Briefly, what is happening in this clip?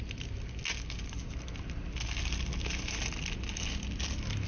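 Thin wrapper of a pack of pop-pop snappers crinkling and rustling as fingers work it open.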